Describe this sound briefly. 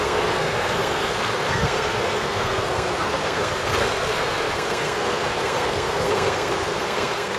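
Steady wash of sea and surf noise with faint gull calls now and then.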